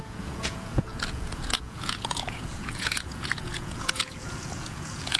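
Dogs crunching and gnawing on bones, a run of irregular sharp cracks.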